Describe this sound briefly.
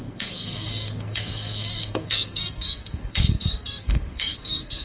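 Homemade eight-step sequencer built from CD40106, CD4040 and CD4051 chips playing a repeating sequence of buzzy, high-pitched square-wave tones, each step starting with a click, its notes set by the potentiometer knobs being turned.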